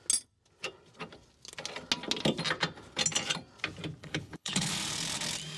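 Tools and metal parts clinking and knocking during rear suspension work. Then a cordless impact wrench runs steadily for about a second near the end, spinning off a suspension bolt.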